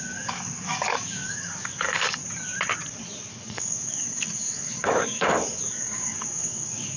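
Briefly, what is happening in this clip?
A steady high-pitched insect drone, with scattered sharp clicks and knocks of hard plastic toy parts being handled as battery covers are opened and AA batteries fitted into a toy remote-control airliner.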